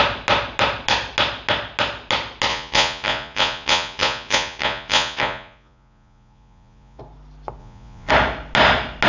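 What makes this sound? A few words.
hammer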